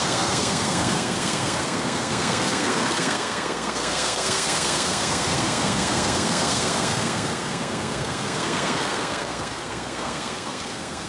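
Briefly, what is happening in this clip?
Sea surf breaking and washing over shoreline rocks.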